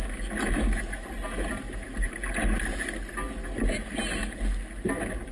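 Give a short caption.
Wind buffeting the microphone on a boat in choppy water, a steady low rumble with irregular knocks and splashes as waves hit the hull.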